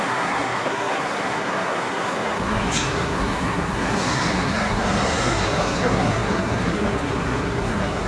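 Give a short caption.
Outdoor city street ambience.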